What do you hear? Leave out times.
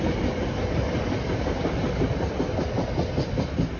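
Commuter train of double-deck passenger coaches passing at speed.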